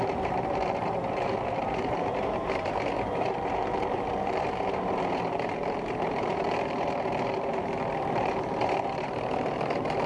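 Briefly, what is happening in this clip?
FV432 armoured personnel carrier under way: its engine running steadily under load, pitch shifting a little, with the rapid rattle of its tracks.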